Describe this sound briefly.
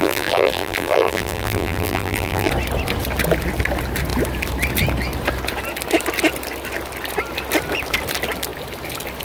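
Ducks quacking.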